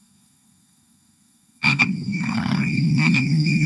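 Frogs croaking in a night swamp ambience on a film soundtrack, starting suddenly about two seconds in after silence, with a high repeated chirping above a low steady hum.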